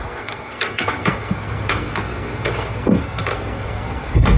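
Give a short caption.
A small dog nibbling and scratching at its itchy coat on a plastic chair: scattered sharp clicks and smacks.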